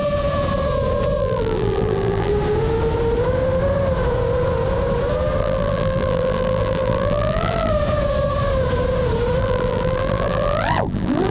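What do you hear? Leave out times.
GEPRC Mark 5 FPV quadcopter's motors and propellers whining, the pitch wavering with throttle over a low rumble.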